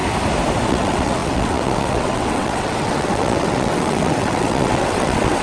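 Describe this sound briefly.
Ocean surf breaking and washing up a flat sandy beach: a steady, even rush of waves.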